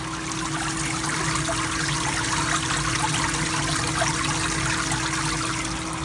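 Water splashing and trickling as it streams down inside a Hoshizaki KML631MAH ice machine during a test run of its newly installed water pump, with a steady hum from the running pump motor. The splashing swells in the middle.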